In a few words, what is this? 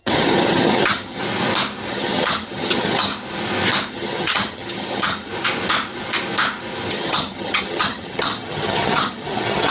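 hammer and anvil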